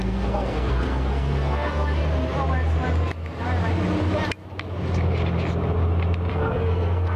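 Neoplan AN440 city bus engine running steadily at cruising speed, a deep steady drone, heard inside the passenger cabin with voices over it. The sound drops out for an instant a little past halfway.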